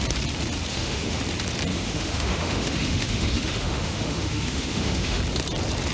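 A steady rushing, rumbling noise with a hiss on top, unchanging throughout, with no beat, voice or separate bangs in it.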